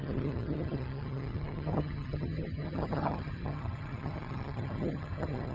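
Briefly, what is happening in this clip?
Engine of a JCB machine running steadily, with wind buffeting the microphone in irregular gusts.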